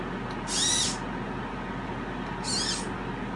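Hobby servos in a 3D-printed robotic hand whirring as the fingers move: two short high-pitched whirs, about half a second each, one about half a second in and one near the end, with a steady hiss underneath.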